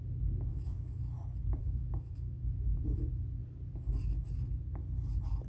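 Graphite pencil scratching on paper while sketching, in a string of short, irregular strokes.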